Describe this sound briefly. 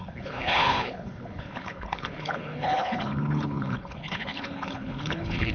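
Goats bleating, several separate calls in turn.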